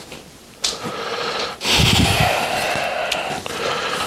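A man breathing close to the microphone: a short sniff about a second in, then a long breath out from about two seconds in, with some rustle of the camera being handled.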